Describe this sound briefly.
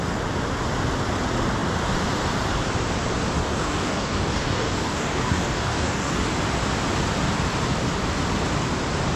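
Fast-flowing mountain river rushing steadily, an even wash of water noise with no breaks.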